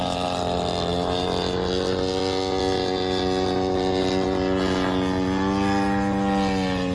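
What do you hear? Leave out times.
Radio-controlled model airplane's engine and propeller droning in flight, pitch and loudness rising and falling as it manoeuvres.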